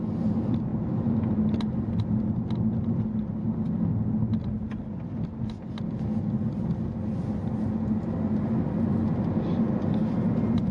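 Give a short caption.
A car driving on city streets: steady engine and road rumble with a constant low hum and scattered faint clicks.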